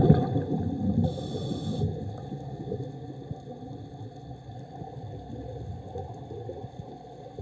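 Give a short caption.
Open-circuit scuba breathing heard underwater.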